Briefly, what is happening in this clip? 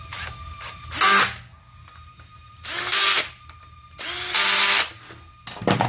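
Cordless drill-driver running in several short bursts, driving screws back into the chainsaw's housing during reassembly.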